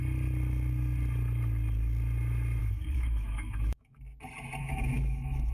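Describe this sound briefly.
TGB Blade 425 quad's engine running under way, its pitch rising and falling with the throttle.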